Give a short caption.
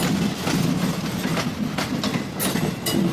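Railway passenger coaches rolling past close by: a steady low rumble with the wheels clacking and knocking over the track many times over.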